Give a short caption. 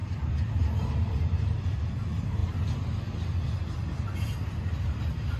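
Double-stack container well cars of a freight train rolling past: a steady low rumble of steel wheels on rail.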